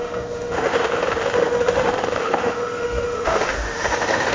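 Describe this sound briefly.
KitchenAid electric hand mixer running, its beaters creaming softened butter and sugar in a glass bowl.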